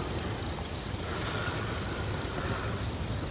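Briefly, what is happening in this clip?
Crickets chirping in a steady, fast, high-pitched trill.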